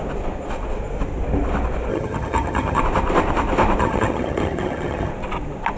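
Quince being grated on the fine side of a flat metal grater: quick, repeated rasping strokes of the fruit over the metal teeth. A single sharp click near the end.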